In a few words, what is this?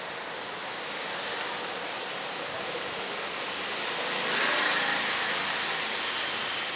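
rain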